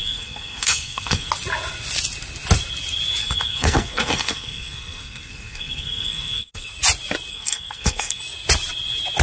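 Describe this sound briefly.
Machete blade chopping at an upright wooden pole: irregular sharp knocks.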